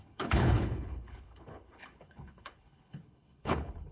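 A steel tool chest drawer rolling shut on its slides with a bang about half a second in, the tools inside rattling, then another drawer pulled open with a sharp clack near the end.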